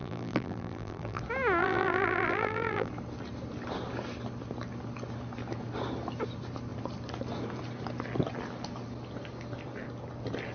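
A newborn Boxer puppy gives one wavering, high cry about a second and a half long, about a second in. Around it are faint mouthing and rustling sounds as the mother licks the puppies, over a steady low hum.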